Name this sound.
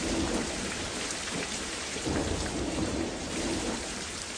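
thunderstorm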